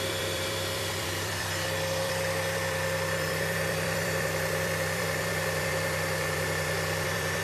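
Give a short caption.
Wagner Control Pro airless paint sprayer running steadily, its electric motor and freshly resealed piston pump drawing water through on a test run.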